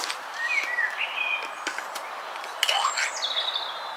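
Small birds singing: a few short warbling, chirping phrases, one about a second in and another near the end, over a steady outdoor hiss. A couple of sharp clicks break in near the start and just before the last phrase.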